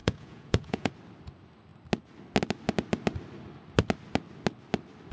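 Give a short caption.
Aerial fireworks bursting.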